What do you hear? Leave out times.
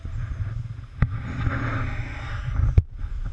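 Rumble and knocks from a handheld camera being moved, over the trickle of a small stream running across pebbles.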